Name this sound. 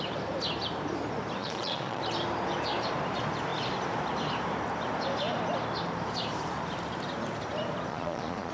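bird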